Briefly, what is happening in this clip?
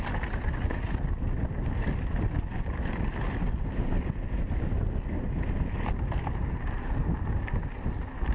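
Wind buffeting a handlebar-mounted action camera's microphone while a mountain bike is ridden fast over rough, stony track, with tyre rumble and frequent rattles and knocks from the bike.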